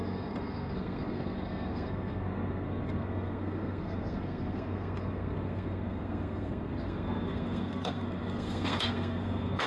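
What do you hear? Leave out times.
Steady low machine hum.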